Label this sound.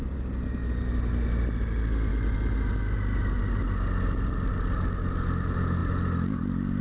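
motorcycle engine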